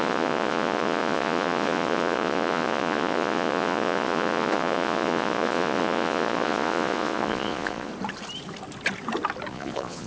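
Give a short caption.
Steady rush of a flowing creek.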